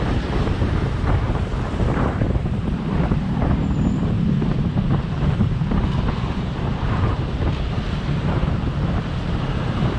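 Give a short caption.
Small motorcycle engine running as the bike rides and slows in traffic, with wind buffeting the microphone.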